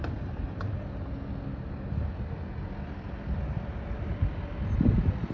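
Outdoor wind rumbling on the microphone, gusting unevenly, with a faint steady low hum underneath; a stronger gust about four and a half seconds in.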